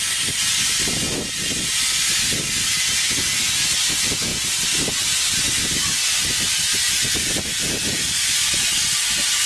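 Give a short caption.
Compressed air hissing steadily through an air hose into a truck inner tube's valve as the tube inflates, over an irregular low rumble.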